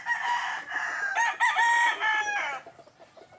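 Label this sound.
rooster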